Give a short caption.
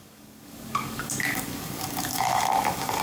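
Rosé champagne poured from the bottle into a flute glass.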